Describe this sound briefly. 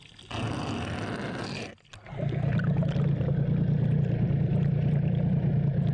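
Outboard motor and spinning propeller heard from underwater.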